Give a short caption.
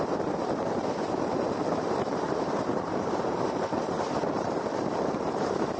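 Steady road noise of a car cruising at highway speed: tyres rolling on concrete pavement and rushing wind, even throughout.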